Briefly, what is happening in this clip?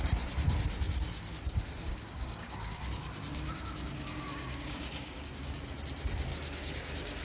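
Wind buffeting the microphone in uneven gusts over a steady, rapidly pulsing high insect buzz, like crickets.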